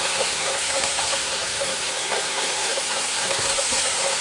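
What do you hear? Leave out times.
Wilesco D22 model steam engine running: a fast, even mechanical rattle with a steady hiss of steam.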